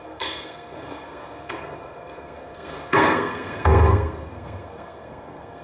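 A small whiteboard being handled and set down: a sharp click about half a second in, then two knocks a little after the middle, the second a heavier thud.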